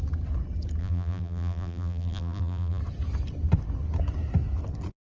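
Steady low rumble inside a car's cabin, with scattered light clicks and crinkles from a paper fries carton being handled. The sound cuts off abruptly near the end.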